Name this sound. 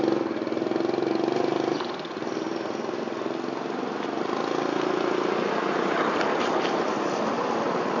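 vehicle engine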